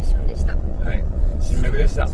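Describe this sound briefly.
Steady low road rumble inside the cabin of a Mercedes-Benz G400d driving at highway speed, with voices talking over it.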